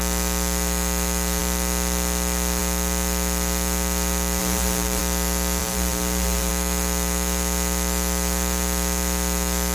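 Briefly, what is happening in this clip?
Steady electrical mains hum: a low, unchanging drone with a ladder of evenly spaced overtones, over a faint hiss.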